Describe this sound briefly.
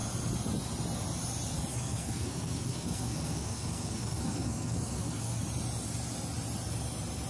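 Truck engine idling steadily, with a constant hiss of escaping air from an air leak in the engine compartment.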